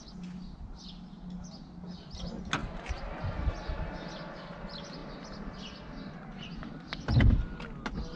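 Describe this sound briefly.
Jaguar I-Pace's powered tailgate closing.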